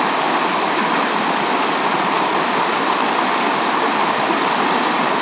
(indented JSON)
{
  "title": "Griffith Park, Dublin, Co. Dublin, Ireland - Tolka at Large Weir",
  "date": "2015-05-13 11:00:00",
  "description": "Bealtaine workshops with older people exploring the soundscape and landscape of the River Tolka as it flows through Griffith Park in Drumcondra, Dublin. Recordings were made through a series of walks along the river. The group reflected on these sounds through drawing and painting workshops in Drumcondra library beside the park.",
  "latitude": "53.37",
  "longitude": "-6.26",
  "altitude": "11",
  "timezone": "Europe/Dublin"
}